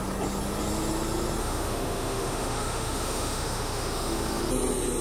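Truck engine running steadily as it powers a hydraulic loader crane handling logs, a continuous drone with a held hum, shifting slightly near the end.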